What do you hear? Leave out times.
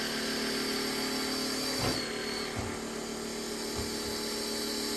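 CNC wood lathe turning a baseball bat blank.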